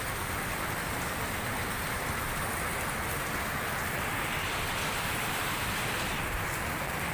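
Steady rain falling, an even dense hiss, which cuts off abruptly near the end.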